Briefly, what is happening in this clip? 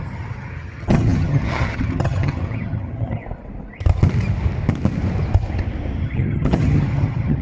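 Fireworks display: aerial shells launching and bursting in quick, irregular succession.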